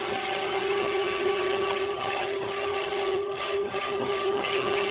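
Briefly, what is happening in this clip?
Numatic Henry cylinder vacuum cleaner running steadily, its motor giving a constant whine.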